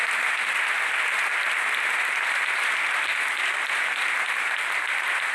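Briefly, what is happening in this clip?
Large audience and people on stage applauding steadily, a sustained round of clapping.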